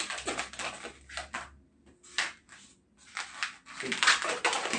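A long latex modelling balloon being twisted and handled: quick, irregular squeaks and rubbing of the inflated latex, loudest about four seconds in.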